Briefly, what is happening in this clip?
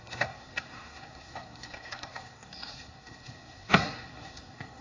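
Plastic engine cover of a Volkswagen Tiguan 2.0 TSI being pressed down onto its mounts.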